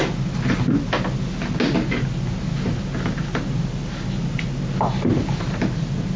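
Scattered soft knocks, taps and rubbing as cold process soap cupcakes are pushed out of a silicone mold and handled, over a steady low hum.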